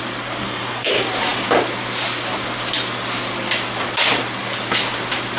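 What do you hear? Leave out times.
Snap fasteners on a soft cab enclosure being pressed shut against the roll cage: about half a dozen sharp clicks, one after another.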